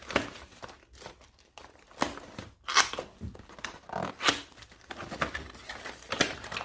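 A thin cardboard retail box being opened by hand, its tab and flap pulled free and the cardboard crackling and scraping. It comes as a series of irregular crackles, the loudest about three and four and a half seconds in.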